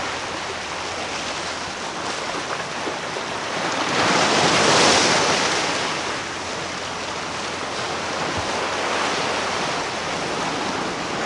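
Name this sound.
ocean waves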